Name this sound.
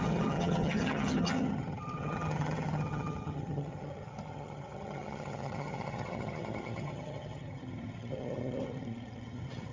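track loader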